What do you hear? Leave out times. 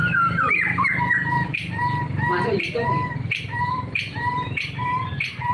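White-rumped shama singing loudly.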